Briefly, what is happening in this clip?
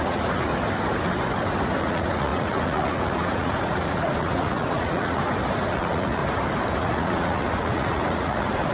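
Small, shallow mountain stream running over rocks and pebbles: a steady, bubbly rush of water.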